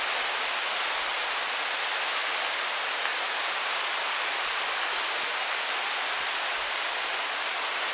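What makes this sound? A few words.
rain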